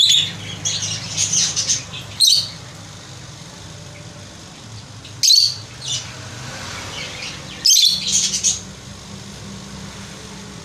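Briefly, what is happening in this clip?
A pair of rosy-faced (peach-faced) lovebirds giving shrill, high chirps in short clustered bursts.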